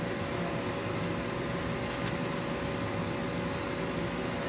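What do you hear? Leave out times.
A 600 RPM cordless drill runs steadily at constant speed with a steady motor whine. It is spinning a CB radio's channel-selector shaft continuously to wear-test the rotary encoder.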